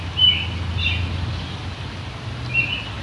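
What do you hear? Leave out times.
Birdsong.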